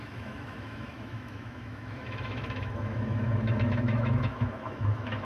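A small motor humming steadily, with several bursts of rapid rhythmic clicking.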